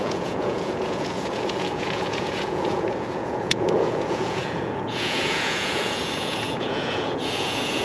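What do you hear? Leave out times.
Nylon fabric rustling and rubbing close to the microphone as a padded camping item is handled.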